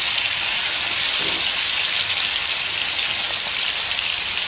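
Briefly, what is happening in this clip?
Marinated chicken pieces deep-frying in hot oil in a kadai.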